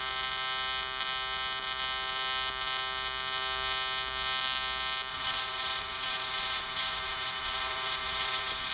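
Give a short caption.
AC TIG welding arc on aluminium at a fixed 100 amps from a trigger switch: a steady buzz with a high hiss.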